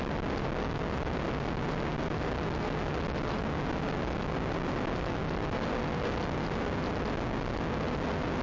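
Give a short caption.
Drone's electric motors and propellers running steadily, heard very loud through its onboard camera as a continuous noise with a faint steady hum.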